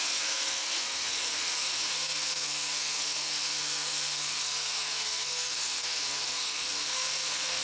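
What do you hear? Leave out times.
Angle grinder with a flap disc grinding paint off steel down to bare metal.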